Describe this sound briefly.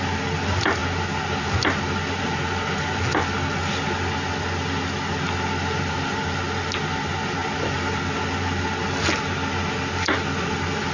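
A kitchen knife slicing a king oyster mushroom on a plastic cutting board.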